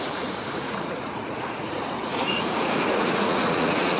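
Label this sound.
ocean waves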